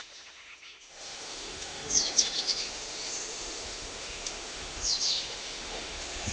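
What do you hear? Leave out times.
Wild birds calling in the early morning.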